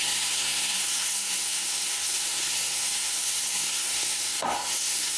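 Vegetables and oil sizzling steadily in a hot wok as oyster sauce is poured into the cleared centre of the pan. There is a single sharp knock about four and a half seconds in.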